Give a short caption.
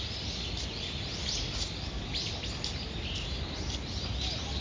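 Outdoor ambience: birds calling now and then over a steady low rumble, with a few sharp clicks.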